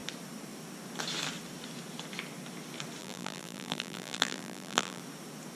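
Paper backing being peeled off an adhesive vinyl paint mask: light, scattered ticks and crackles as the adhesive lets go, with a brief rustle about a second in.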